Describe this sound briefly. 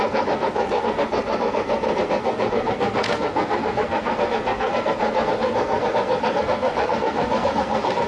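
Somerset & Dorset 7F 2-8-0 steam locomotive No. 53809 working a passenger train, its exhaust beating in a fast, steady rhythm. It grows louder as the engine approaches.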